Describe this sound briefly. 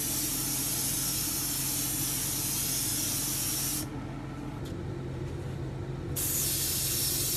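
Airbrush spraying paint.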